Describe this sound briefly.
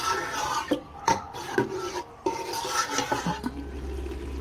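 Metal slotted spoon stirring a thick, simmering tomato sauce in an enamelled pot, scraping through the sauce with a few sharp clinks against the pot.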